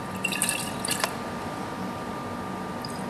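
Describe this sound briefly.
Glass conical flask handled and swirled by hand on a wooden stand base.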